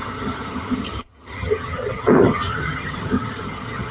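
Sliced onions sizzling in hot oil in a small aluminium pan, a steady frying hiss that cuts out briefly about a second in. A short voice sound comes about two seconds in.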